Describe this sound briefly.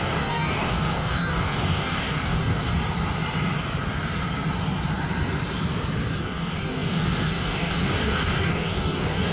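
Aérospatiale SA315B Lama's Turbomeca Artouste turboshaft turbine running steadily on the ground during its engine run-up: a constant high turbine whine over a low rumble.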